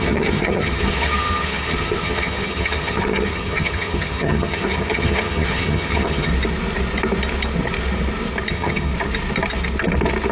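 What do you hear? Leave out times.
Steady rush of air over a camera mounted on a hang glider in flight, with irregular rattling clicks from the glider's frame and sail.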